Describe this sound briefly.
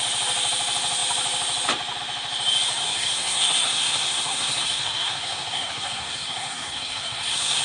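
Band sawmill running with a steady hum.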